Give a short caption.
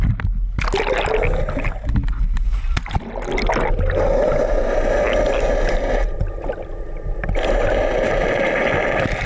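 Seawater splashing and sloshing over a waterproof action camera.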